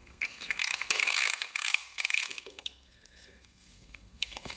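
Ratchet-type piston ring compressor being tightened around a piston with a key, its pawl clicking in quick runs through the first half, then a few fainter clicks.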